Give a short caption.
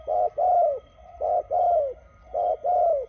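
Spotted dove cooing.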